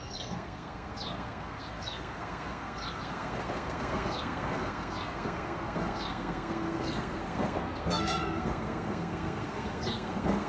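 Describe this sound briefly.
Preserved Melbourne SW6 W-class tram running toward the listener on its track, its steady rumble growing slowly louder.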